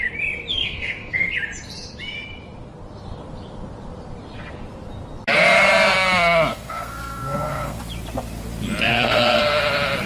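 Small birds chirping briefly, then sheep bleating loudly in long wavering calls, three or four of them from about five seconds in.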